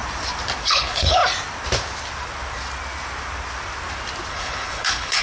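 Short, high-pitched vocal yelps from a child, about half a second in and again near the end, with a dull thump under the first and a few sharp knocks between them.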